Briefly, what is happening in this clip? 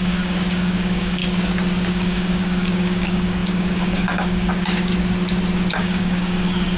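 Eating by hand.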